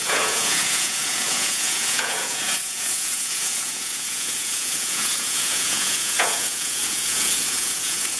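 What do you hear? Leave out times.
Thick beef burger patties sizzling steadily on a grill grate over open flame, their fat flaring up in the fire, with an occasional short crackle.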